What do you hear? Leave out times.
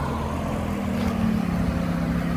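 Ferrari F430's V8 engine running as the car drives slowly toward and past, growing louder as it nears.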